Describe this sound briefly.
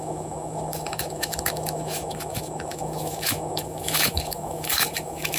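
Scattered sharp clicks and crackles from hands handling slime add-ins: a plastic pill organizer and soft clay being worked over a dish of slime. The clicks come in two clusters.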